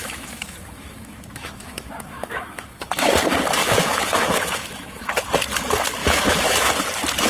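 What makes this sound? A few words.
water splashing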